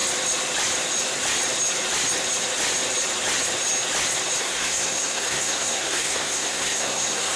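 Paper-feeding machine running steadily, with a steady high whine and a regular beat of about two strokes a second.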